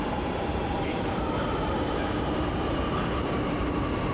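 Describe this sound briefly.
Lucknow Metro train arriving at an elevated platform.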